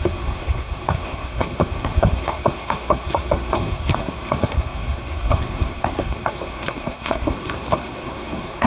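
Large knife chopping red chillies and garlic on a thick wooden chopping block: an irregular series of sharp knocks, a few a second, with one louder knock near the end.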